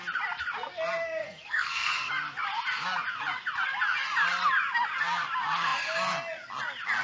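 A flock of domestic geese honking, many short overlapping calls in a continuous chorus.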